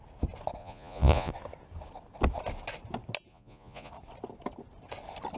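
A bass being lifted aboard a fishing boat and handled toward the live well: a short burst of noise at the start, then scattered knocks and scrapes against the boat as the fish is held and moved.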